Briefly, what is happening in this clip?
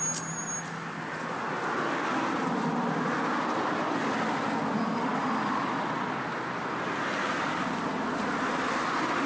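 Road traffic going by.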